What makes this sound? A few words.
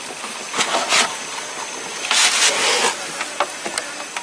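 handling noise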